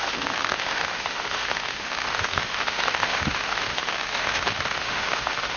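Steady rain falling, with many small drop ticks close by.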